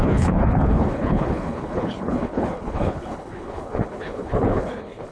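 A loud thunderclap that sets in suddenly and rolls on as a deep rumble, slowly fading, with a second swell about four and a half seconds in.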